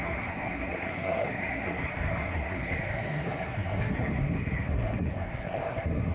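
Steady outdoor background rumble, much like road traffic, with faint, indistinct voices now and then.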